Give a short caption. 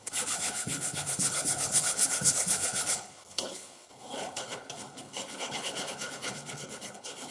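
Hand sanding inside the slot of a small wooden disc: an abrasive strip rubbed quickly back and forth, making a steady rhythmic rasp.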